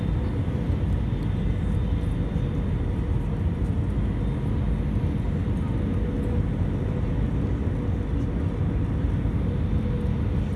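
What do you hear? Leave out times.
Airliner cabin noise heard from a window seat beside the jet engine during the approach to landing: a steady rumble of engine and rushing air with a steady hum running through it.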